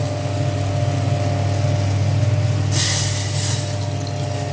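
Milk poured from a carton into a steel pot on a gas stove, with a brief rushing splash about three seconds in, over a steady low hum.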